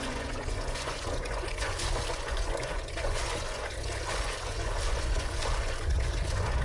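Outdoor harbour ambience: a steady rushing noise with water sounds and a heavy, uneven low rumble.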